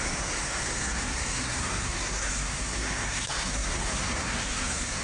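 A cricket bat strikes a ball once with a sharp crack about three seconds in, over a steady outdoor background rumble with wind on the microphone.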